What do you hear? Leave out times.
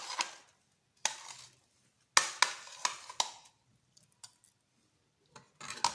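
A spoon scraping banana slices off a plate into a metal pot of fruit and custard, in three short scrapes.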